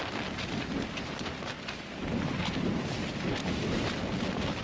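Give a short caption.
Strong wind gusts battering a tent's fabric walls, heard from inside the tent.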